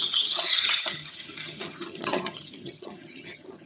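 Metal spatula scraping and clinking against a metal kadhai as fried fish are lifted out of the hot oil, a few sharp knocks over the next seconds. Oil sizzling in the pan fades out about a second in.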